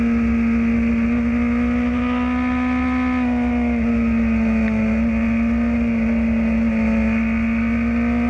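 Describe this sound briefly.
Sport motorcycle engine running hard at high revs, heard from a camera mounted on the bike.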